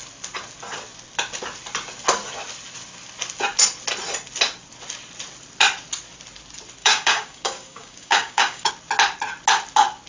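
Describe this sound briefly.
Metal spoon stirring, scraping and tapping fried rice in a wok over a portable gas burner, with the rice sizzling.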